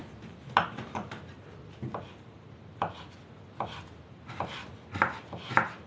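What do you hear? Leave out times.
Kitchen knives chopping on wooden cutting boards as fresh cucumber is diced small and boiled sausage is sliced.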